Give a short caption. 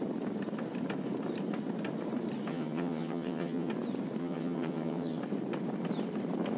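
Steady rushing wind noise on the microphone of a phone carried on a moving bicycle, with frequent small irregular ticks and rattles over it.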